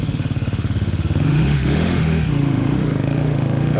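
A dirt bike's engine running as it rides past close by, its note dipping and rising again about halfway through.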